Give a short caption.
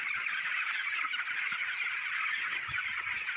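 A large flock of young broiler chickens calling all at once, a steady, dense, high-pitched chorus of overlapping cheeps.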